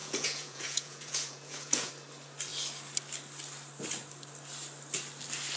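Scattered light taps, knocks and rustles of toddlers handling a wicker basket and a plastic climber, over a steady low hum.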